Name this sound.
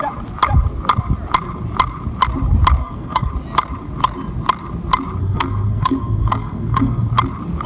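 wood block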